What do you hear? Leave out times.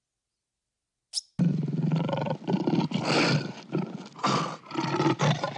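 High bird chirps, ending in a quick run of about ten chirps.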